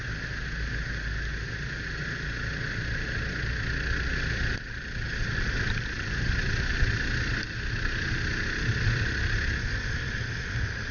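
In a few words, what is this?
go-kart engine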